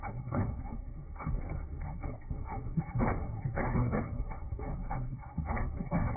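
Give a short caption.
Hand-cranked plastic toy earthquake shake table running: its crank mechanism clicks and rattles rapidly as the platform shakes a tower of plastic linking cubes.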